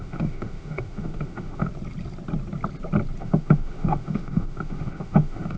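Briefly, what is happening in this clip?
Kayak paddling on calm harbor water: paddle blades splashing and dripping at an irregular pace, with sharp knocks carried through the plastic hull of a Viking Profish Reload sit-on-top kayak.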